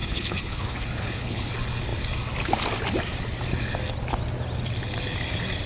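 Lake water lapping and sloshing around a wading angler, low and steady, with a few faint clicks.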